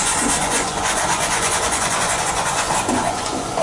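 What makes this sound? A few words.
pastel pencil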